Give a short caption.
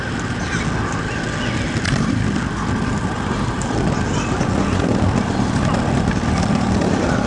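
Xootr kick scooter rolling over park pavement on its small wheels: a steady low rumble with a few sharp clicks.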